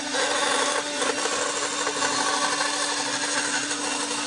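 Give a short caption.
Vertical band saw running and cutting a curve through a thick pine board, a steady rasping saw noise over a constant motor hum.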